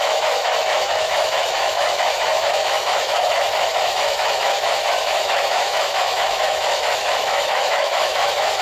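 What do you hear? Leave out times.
Radio static hissing steadily, with a rapid, even pulsing all the way through.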